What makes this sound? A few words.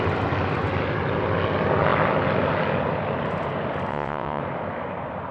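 aircraft engine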